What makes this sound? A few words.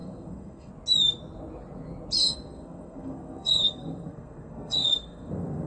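siskin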